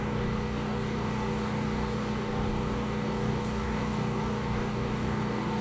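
A small engine running steadily, a constant hum that holds the same pitch and level throughout.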